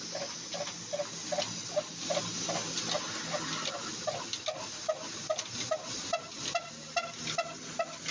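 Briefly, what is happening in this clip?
Large old single-cylinder horizontal diesel engine with a heavy flywheel running steadily.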